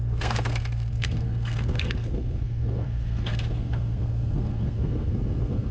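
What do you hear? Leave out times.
Kubota KX057-4 excavator's diesel engine running steadily under hydraulic load while its Split Fire 4209 splitter wedge is driven through oak and cherry rounds.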